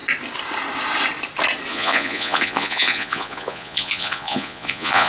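Close-up chewing of a mouthful of crusty baguette dipped in creamy meat salad, with irregular sharp clicks throughout.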